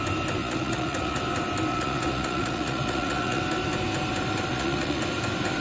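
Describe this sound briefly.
VEVOR 8 kW all-in-one diesel air heater running: a steady blower whine with the fuel pump ticking evenly.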